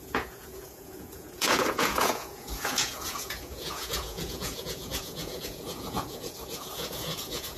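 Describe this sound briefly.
Gloved hands rubbing and smoothing a self-adhesive magnetic sheet down onto a 3D-printer's aluminium bed, with the paper backing rustling as it is peeled away. Several short sharp clicks and a few brief bursts of rustling stand out over a faint steady background.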